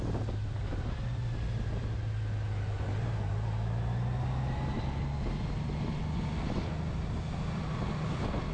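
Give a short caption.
Honda Gold Wing's flat-six engine running as the motorcycle rides at low speed, with wind noise on the microphone.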